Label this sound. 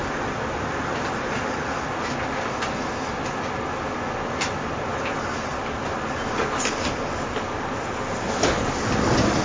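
electric train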